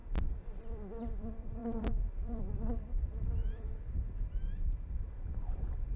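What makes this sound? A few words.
insect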